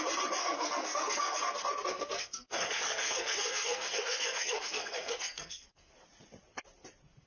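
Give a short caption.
Hand woodworking at a bench: two long stretches of steady scraping and cutting noise.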